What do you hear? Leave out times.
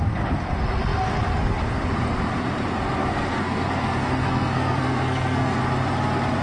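Caterpillar 815B soil compactor's diesel engine running steadily under load.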